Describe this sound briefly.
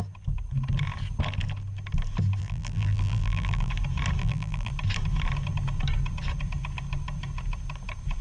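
Wind buffeting and road rumble on a bicycle-mounted camera while riding, with frequent knocks and rattles.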